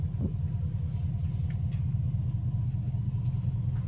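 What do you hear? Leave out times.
Wind buffeting the microphone on the open deck of a ship under way: a loud, steady, fluttering low rumble.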